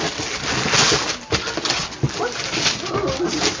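Rustling and light bumps from a cardboard toy box being handled and passed between hands, with soft children's voices murmuring in the second half.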